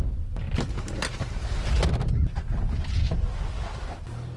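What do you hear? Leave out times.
Clunks and knocks of an SUV's rear seats being folded down and gear being handled in its cargo area: about half a dozen sharp knocks over a steady low rumble.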